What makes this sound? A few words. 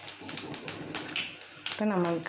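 frying onions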